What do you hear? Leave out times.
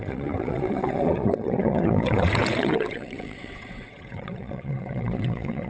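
Underwater sound through a GoPro HD Hero's waterproof housing.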